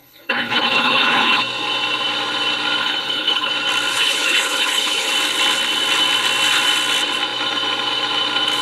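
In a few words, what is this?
bench grinder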